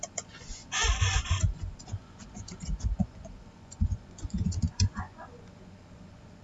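Scattered small clicks, scratching and soft low thumps close to the microphone, with a short hissing rustle about a second in.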